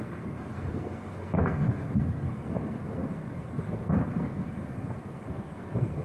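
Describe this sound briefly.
Aerial firework shells bursting.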